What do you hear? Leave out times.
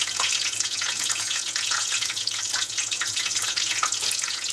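Tempura, battered pieces of conger eel (anago), deep-frying in hot oil: a steady, dense sizzle of fine crackles as moisture in the batter boils off.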